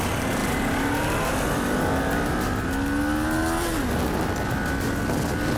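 Sport motorcycle engine pulling away and accelerating, its pitch climbing and then dropping at a gear change about three and a half seconds in before rising again, heard from the pillion seat with heavy wind rumble on the microphone. A short sharp click near the end.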